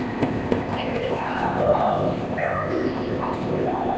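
Indistinct voices of people talking in a large hall, with a dog barking.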